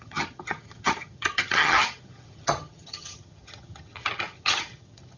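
Kitchen handling sounds of a knife cutting half out of a block of sunflower margarine in its wrapper: scattered light clicks and scrapes, with a louder rustling scrape about one and a half seconds in and another near the end.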